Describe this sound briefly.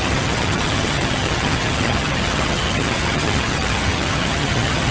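Forest ambience: a steady, even rushing noise.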